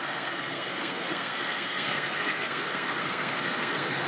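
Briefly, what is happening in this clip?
Model train running on the layout track: a small electric motor whirring with wheels rattling and clicking over the rails.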